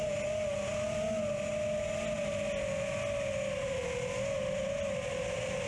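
FPV quadcopter's brushless motors whining at a steady high pitch, heard through the drone's onboard camera, wavering a little and sagging slightly lower after about four seconds, over a rumble of propeller wash and wind.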